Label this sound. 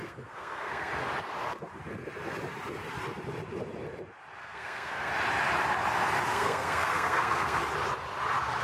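road traffic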